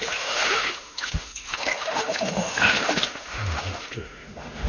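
Shallow water splashing and sloshing as a person moves through it along a stone tunnel floor, with scuffing and a thump near the end.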